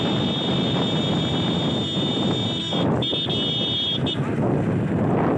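Wind rushing over the microphone and road noise from a moving motorcycle. A shrill steady tone is held over it, breaks off about three seconds in, sounds again for about a second, then stops.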